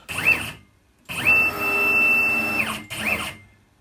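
Stepper motor driving a CNC router axis through a 5 mm pitch ball screw at 4000 mm/min, making three moves: a short one, a longer one of about a second and a half, then another short one. Each is a whine that rises in pitch as the axis accelerates and falls as it slows, and on the long move it holds a steady pitch at top speed.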